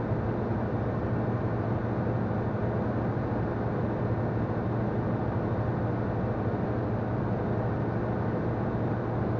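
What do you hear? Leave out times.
Robin CDI light aircraft's diesel engine and propeller running steadily at cruise power, a loud, unchanging drone heard inside the cockpit.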